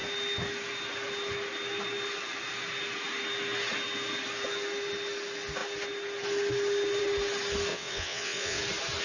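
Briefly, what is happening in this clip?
Anway Clear Trak (Workhorse) upright vacuum running with its hose and wand, a steady motor whine over the rush of suction air.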